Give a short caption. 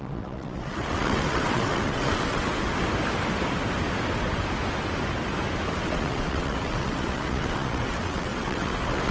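Ocean surf washing and breaking against sea rocks, a steady rush of water with wind buffeting the microphone.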